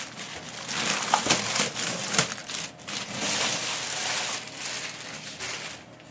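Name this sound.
packaging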